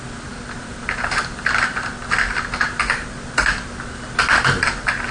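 Typing on a computer keyboard: scattered key clicks in a few short clusters.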